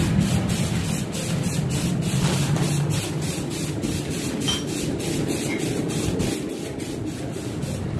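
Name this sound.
spray can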